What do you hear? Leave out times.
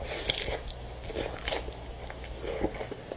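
A person biting into and chewing a taco with a baked cheese shell, steak and guacamole: a string of small, irregular mouth clicks and smacks.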